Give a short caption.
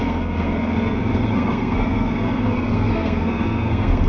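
Steady in-cabin drive noise of a vehicle at motorway speed on a wet, slushy road: a low engine and drivetrain drone under an even hiss of tyres on water.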